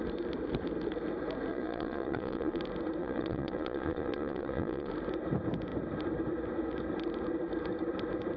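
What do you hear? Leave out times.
Steady, muffled rush of wind and tyre noise on a road bike's camera microphone while riding in a group at about 40 km/h, with scattered small knocks.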